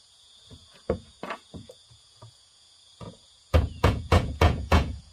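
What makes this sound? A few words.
chopping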